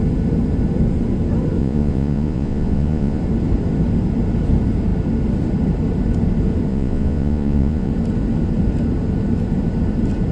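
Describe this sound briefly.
Boeing 737-800 airliner heard from inside the cabin while taxiing, its CFM56-7B turbofan engines running steadily at low power. The sound is a steady low rumble with faint, even high whines above it.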